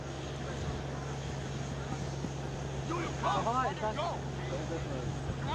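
Wind noise on the microphone over a steady low drone, with a brief distant shout a little past halfway.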